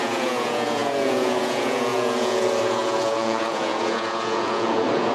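Engine drone: a steady tone whose pitch slides slowly up and down over several seconds, holding an even level.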